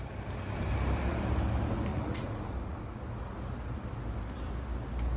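A few light metal clicks of a small open-end wrench tightening the throttle cable adjuster nut on a motorcycle carburettor, over a steady low rumble.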